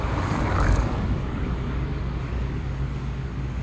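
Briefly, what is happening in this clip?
Steady low rumble of road traffic.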